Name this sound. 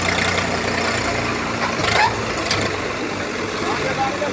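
tractor engine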